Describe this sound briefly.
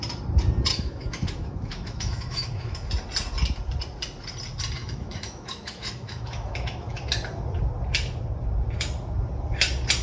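Irregular metallic clicks and ticks of hand tools and parts being worked on at a dirt bike's handlebar controls during a throttle fitting.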